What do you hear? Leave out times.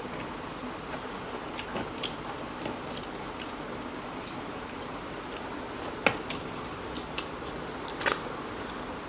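Two people eating chicken curry and rice by hand: chewing and small clicks of fingers and food on plates, scattered irregularly over a steady background hiss.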